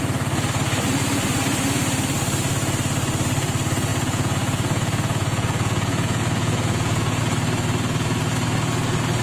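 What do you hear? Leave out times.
Bus engine running steadily, heard from inside the cabin.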